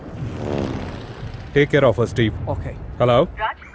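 People speaking in short phrases of film dialogue from about two seconds in. Before the talk there is a brief hum that falls in pitch.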